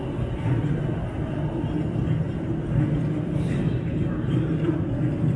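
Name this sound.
train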